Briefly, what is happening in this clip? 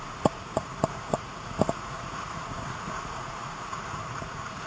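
Mountain bike riding over a rough track.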